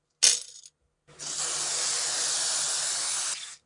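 A sharp clink of metal on glass about half a second in, then a WD-40 aerosol can spraying onto the guitar's tuning machines in a steady hiss for about two and a half seconds before it cuts off.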